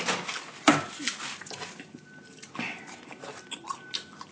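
Close-miked handling of food at the table: two sharp clicks, then smaller crinkles and taps as French fries are picked out of a paper fry carton.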